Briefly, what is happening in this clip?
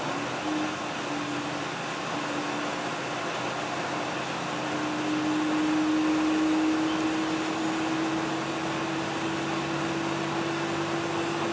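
Steady running noise of a diesel train, wheels on rail, heard from inside the carriage.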